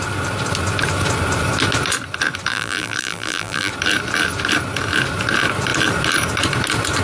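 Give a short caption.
Light metallic clicks and rattles from the hand-worked headstock of a miniature lathe: its gears, stepped pulley and back-gear latching mechanism being moved and turned by hand. The clicks come in several short flurries over a steady faint hum.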